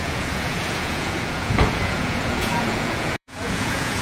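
Rain and city street traffic: an even hiss over a low rumble of passing vehicles, with one sharp knock about two seconds in. The sound drops out completely for a moment shortly before the end.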